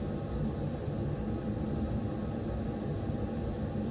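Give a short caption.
Steady low hum of a laboratory fume hood's ventilation, with a few light clinks and taps as an airbrush and glassware are handled.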